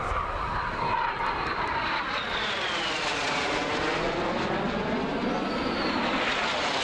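Jet aircraft flying past, a loud steady rushing sound with a high engine whine that drops in pitch about two seconds in as it goes by. A second high whine comes in near the end.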